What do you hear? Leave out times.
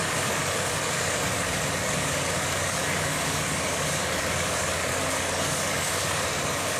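New Holland tractor engine running steadily under load while driving an AHWI forestry mulcher through brush and saplings. The mulcher rotor's shredding noise mixes with the engine into one dense, unbroken machine sound.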